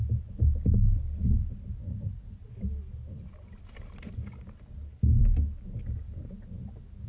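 Low knocks and thumps on a plastic kayak hull with water slapping against it, loudest about half a second in and again about five seconds in, while a small porgy is reeled in and lifted aboard. A brief crackly splash about three and a half seconds in, as the fish reaches the surface beside the kayak.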